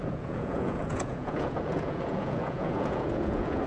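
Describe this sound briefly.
Ram Cummins diesel pickup plowing snow with a Fisher XV2 stainless V-plow: a steady rumble of the truck running and the blade pushing snow along the road, with a couple of sharp knocks.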